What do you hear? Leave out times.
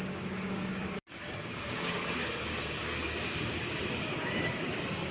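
Engine and road noise inside a moving bus, the engine note shifting in pitch a few times.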